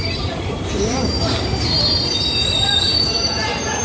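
Passenger train's steel wheels squealing against the rails in several steady high-pitched tones over a continuous low rumble, as the train slows alongside the platform on arrival.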